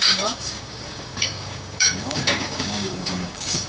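Metal serving spoon and cutlery clinking against a metal pot and plates: several sharp clinks, the loudest about a quarter second in.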